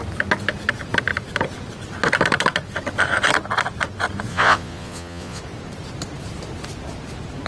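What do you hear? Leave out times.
Small metal clinks and scrapes as a forged steel shuriken is handled on a thin metal rod through its centre hole.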